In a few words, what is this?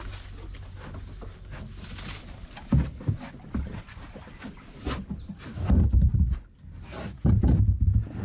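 stone handling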